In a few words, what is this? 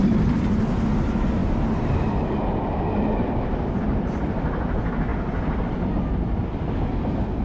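steam train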